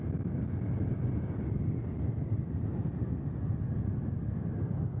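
Steady rumble of a scooter ridden at road speed: wind rushing over the handlebar-mounted microphone, with the engine and tyres running beneath it.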